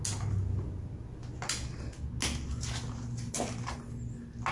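Five sharp clicks at uneven intervals as a Torx key and small parts are handled at the throttle position sensor on a Suzuki GSX-S1000's throttle body, over a steady low hum.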